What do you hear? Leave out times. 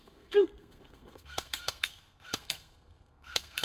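Airsoft rifle firing.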